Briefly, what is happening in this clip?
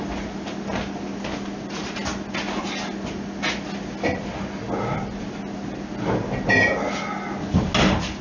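Scattered knocks and clunks of a cupboard or door and of things being handled.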